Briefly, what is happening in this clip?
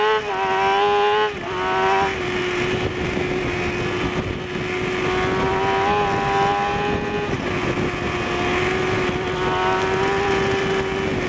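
Kawasaki ZX-6R inline-four engine heard from on board at racing speed.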